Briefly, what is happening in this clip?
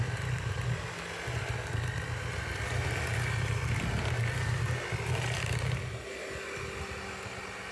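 Electric hand mixer running, its beaters working through thick cake batter in a glass bowl as flour and milk are added.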